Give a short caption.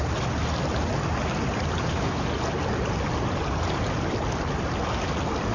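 A river flowing steadily: an even, unbroken rush of water.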